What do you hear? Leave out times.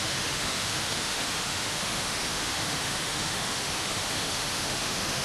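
Water released through the opened sluice gates of the Benagéber reservoir dam, rushing steadily down the concrete spillway.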